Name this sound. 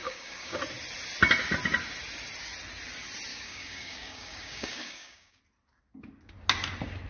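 impact wrench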